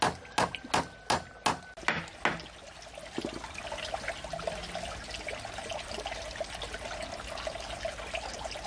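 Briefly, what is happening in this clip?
Sharp knocks, as of a tool striking wood or bamboo.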